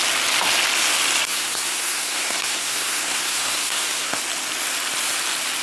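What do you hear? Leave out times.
Fresh spinach and cherry tomatoes frying in hot oil in a skillet, a steady sizzle as the leaves wilt, with a few sharp ticks.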